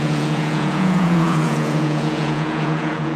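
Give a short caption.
Pagani Huayra R Evo's naturally aspirated V12 racing engine accelerating hard through quick upshifts.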